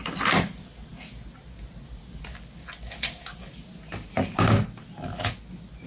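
A few light, separate clicks and knocks of small objects handled on a tabletop, the loudest about four and a half seconds in, with quiet between them.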